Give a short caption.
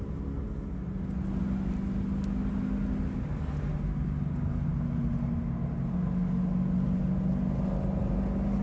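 Sports car engines and exhausts heard from inside a moving car on a twisty mountain road. The engine note climbs as the car accelerates.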